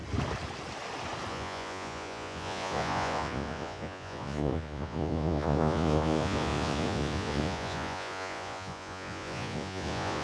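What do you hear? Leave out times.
A vehicle's engine hums from inside the cabin.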